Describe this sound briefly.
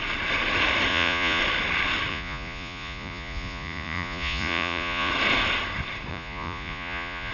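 Skiing or snowboarding edges scraping and swishing over packed snow, swelling with each turn, with wind noise on an action camera's microphone.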